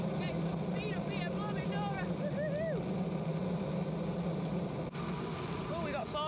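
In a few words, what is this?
wind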